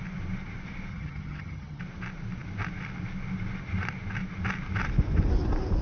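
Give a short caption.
Wind buffeting an action-camera microphone, with a low rumble and scattered light ticks.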